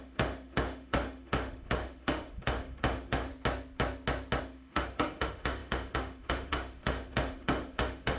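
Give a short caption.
Paintless dent repair tap-down.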